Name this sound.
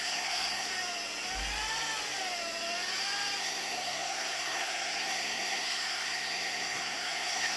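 polisher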